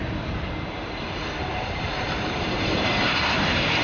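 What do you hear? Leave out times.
Twin jet engines of an Aer Lingus narrow-body airliner on its landing run.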